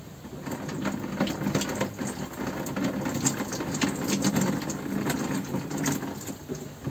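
Tap water running over potatoes being rinsed by hand in a small sink, with light knocks and clatter. It starts about half a second in and stops shortly before the end.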